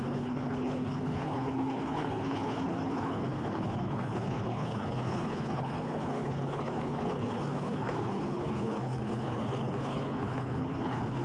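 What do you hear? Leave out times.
Dirt-track stock car engines running together as the cars lap the oval. The sound is very loud and steady, with several engine pitches slowly rising and falling.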